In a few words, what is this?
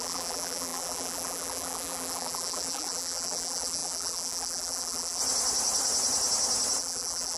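insects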